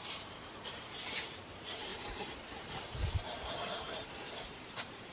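Aerosol can of oven cleaner spraying in long hissing bursts with short breaks.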